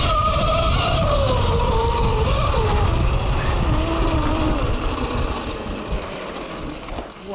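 Cake Kalk OR electric motocross bike riding a rough dirt trail: the electric motor's whine wavers with the throttle over a heavy low rumble of riding noise. The whine's pitch falls as the bike slows, and the sound fades near the end as it comes to a stop.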